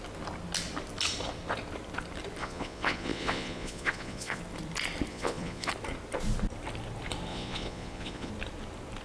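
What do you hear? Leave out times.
A person eating pork curry with rice close to the microphone: chewing and biting, with many short sharp mouth clicks and some crunchy bites.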